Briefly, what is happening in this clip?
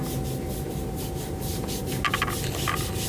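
Moving train heard from inside a passenger coach: a steady low rumble of wheels on the track with a faint constant whine.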